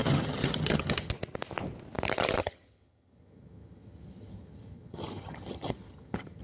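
Small ground firework hissing steadily as it sprays fire and smoke. About half a second in it breaks into a quick run of sharp cracks, ends in a short, loud burst of crackling near three seconds, then stops, leaving a few faint crackles.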